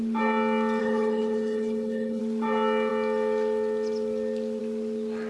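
A church bell striking twice, a little over two seconds apart. Its low hum rings on steadily between and after the strokes.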